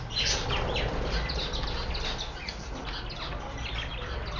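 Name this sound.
budgerigar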